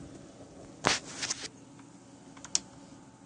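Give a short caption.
Irregular plastic clicks and knocks from handling an HP laptop's charger barrel plug and the laptop's case as the plug is fitted into the side power jack.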